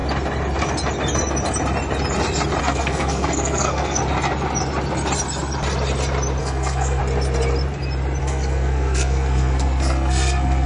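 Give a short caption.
Komatsu D31P crawler bulldozer's diesel engine running steadily under load, with clanking and metallic squeals from its steel tracks.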